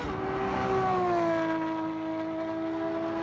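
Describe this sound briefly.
Porsche 911 GT3 RS's naturally aspirated flat-six revving hard around a cone course. The engine note climbs under acceleration and drops as it lifts or shifts, and it swells loud several times as the car passes.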